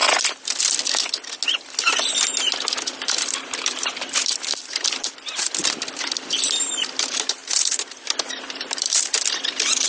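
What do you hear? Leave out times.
A steady, high insect chorus with scattered knocks and footsteps.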